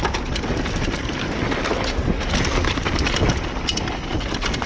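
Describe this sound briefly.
A mountain bike riding down a rough dirt trail: wind rushing over the bike-mounted camera's microphone, with tyres rolling over dirt and the bike clattering and rattling over bumps.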